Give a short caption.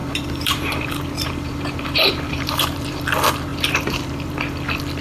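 Two people slurping and chewing spicy instant noodles, with short wet mouth smacks and clicks at irregular intervals over a steady low hum.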